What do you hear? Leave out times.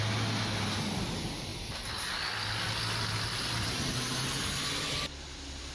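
Lorry diesel engine running and pulling away.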